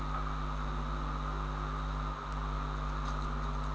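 Steady low electrical hum and microphone hiss, with a few faint computer-keyboard key clicks in the second half.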